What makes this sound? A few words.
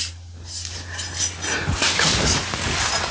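brush sweeping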